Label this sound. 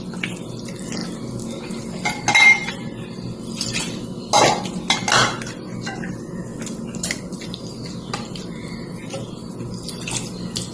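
spoon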